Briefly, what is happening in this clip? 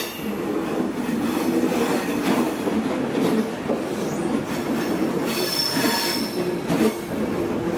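Deutsche Bahn Intercity passenger coaches rolling slowly along the platform as the train arrives, with a steady rumble of wheels on rail and some clicking over the rail joints.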